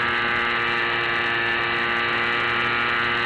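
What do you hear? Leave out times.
Electric motor and propeller of a HobbyZone Champ RC airplane running steadily in flight: a loud, even whine with many overtones, heard close up from a keychain camera mounted on the airframe.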